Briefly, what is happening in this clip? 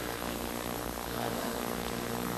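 A steady low hum with many overtones, growing slightly louder, with a few faint short chirps over it.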